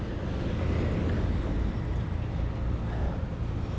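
Steady low rumble of truck engines and passing street traffic at a road-works site.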